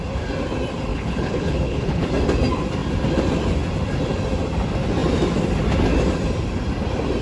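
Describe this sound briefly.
Freight train cars rolling past at speed, wheels clacking in a steady rhythm over the rail joints under a continuous rumble, with a steady ringing tone from the wheels on the rails.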